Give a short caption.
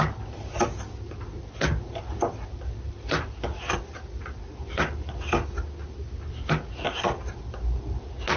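A deck of Gypsy Witch oracle cards being handled and shuffled by hand.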